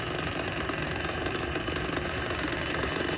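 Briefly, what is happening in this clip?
A few handling clicks on the plastic base.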